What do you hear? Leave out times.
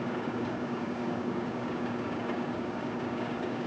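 Microwave oven running: a steady electrical hum with two low held tones over the even whir of its fan.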